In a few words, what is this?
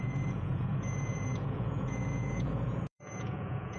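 car warning chime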